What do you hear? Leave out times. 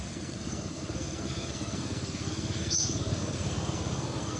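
Steady low outdoor rumble, with two short high-pitched chirps.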